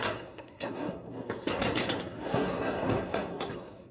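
Cast-iron hob rings of a wood-burning cooking stove being lifted and shifted with a metal lifter hook: a series of irregular metal clinks and scrapes.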